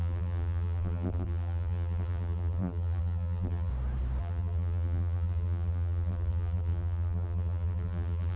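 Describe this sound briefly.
Steady low drone of a ferry's engines underway, with wind buffeting the microphone.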